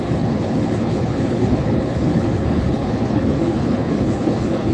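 Steady low running noise of a moving Egyptian passenger train, heard from inside the carriage.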